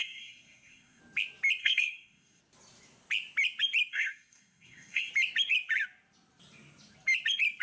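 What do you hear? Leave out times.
Red-whiskered bulbul singing.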